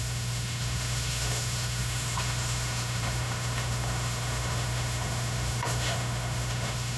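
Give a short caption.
Soybean sprouts and vegetables sizzling as they are stir-fried in a non-stick pan, stirred with a wooden spatula that knocks sharply against the pan several times, at uneven intervals. A steady low hum runs underneath.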